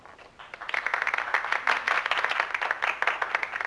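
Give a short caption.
A group of people applauding.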